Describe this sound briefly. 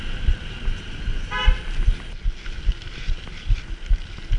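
Mountain bike being ridden.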